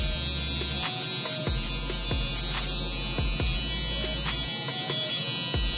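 Electric T-blade hair trimmer buzzing steadily while it cuts along the beard neckline, with faint ticks about every half second as it is pressed in and drawn down in short strokes.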